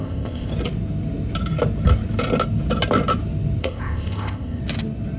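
Restaurant dishes and cutlery clinking: a run of sharp clinks and taps starting about one and a half seconds in, then a few more around four to five seconds in, over a faint steady hum.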